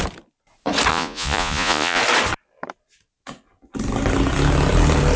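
Clothes and packaging being handled: a cotton shirt flapping and rustling, two light knocks, then a long scraping rustle near the end as a cardboard box is handled.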